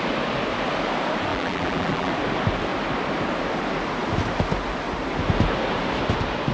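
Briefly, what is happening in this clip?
Steady rush of river water flowing.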